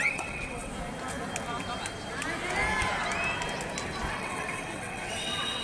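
Voices shouting across a kabaddi court: a loud rising shout right at the start, more calls in the middle, and a held call near the end.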